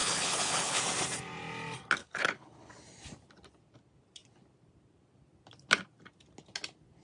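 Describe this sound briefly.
Budget airbrush spraying weathering paint onto a model wagon's underframe.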